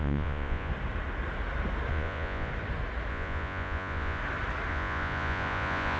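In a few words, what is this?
jet aircraft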